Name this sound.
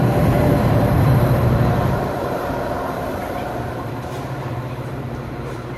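train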